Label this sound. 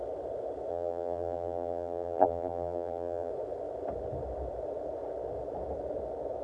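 ratchet wrench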